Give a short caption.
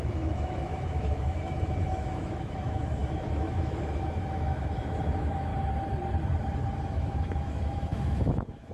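Tokyo Monorail train running, heard from inside the car: a steady low rumble with a motor whine that rises slowly in pitch as the train picks up speed out of the station.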